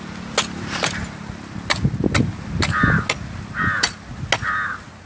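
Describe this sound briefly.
Curved billhook blade chopping the husk off a tender green coconut.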